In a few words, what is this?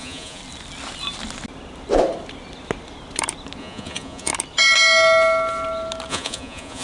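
liquid pouring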